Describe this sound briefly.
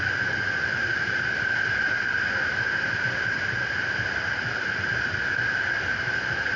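Steady rush of water flowing through a water slide's runout channel, heard close up as an unbroken hiss with a high held tone in it.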